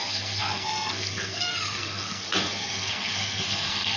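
Wet cut eggplant and potatoes sizzling steadily in hot oil in an aluminium pot while being stirred with a wooden spatula. One sharp knock about two and a half seconds in.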